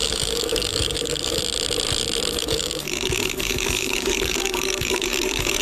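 Mountain bike rolling over a dirt track: steady rumble and wind noise with frequent small rattles and knocks from the bike. The sound changes abruptly about halfway through.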